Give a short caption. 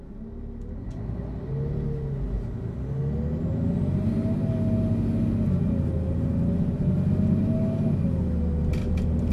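Mercedes-Benz O 530 G Citaro articulated bus pulling away and accelerating hard.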